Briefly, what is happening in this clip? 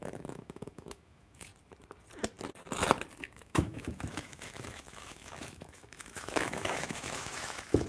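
Plastic shrink-wrap being picked at, torn and peeled off a cardboard phone box, crinkling and crackling in short scratchy bursts.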